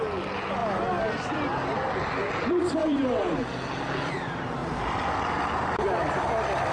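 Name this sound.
combine harvester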